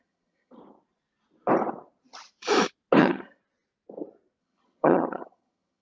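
A man breathing hard, out of breath mid-way through a set of burpees: about half a dozen forceful puffs and gasps, cut off sharply into silence between each one.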